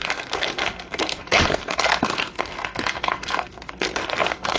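Trading card pack wrapper crinkling and rustling in the hands as the pack is opened: a dense, irregular run of crackles.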